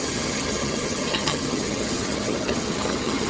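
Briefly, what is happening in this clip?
Steady hiss of steam driving a small home-built Tesla turbine as it spins on its first start-up.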